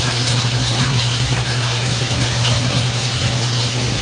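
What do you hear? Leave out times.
Koi jostling and mouthing at a pond's surface: a steady patter of small slurps, drips and splashes, over a steady low hum.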